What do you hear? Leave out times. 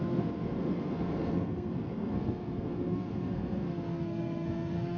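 Bix3 RC plane's electric motor and pusher propeller running at a steady throttle, picked up by the onboard camera: a steady whine of several tones over wind rush.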